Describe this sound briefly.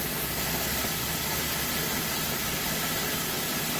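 Dry coffee hulling machine with blower running steadily while hulling green coffee beans, driven by a small petrol engine; an even, unchanging machine noise.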